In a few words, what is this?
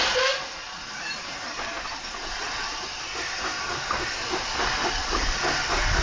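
steam locomotive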